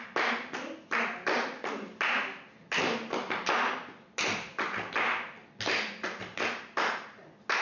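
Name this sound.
footsteps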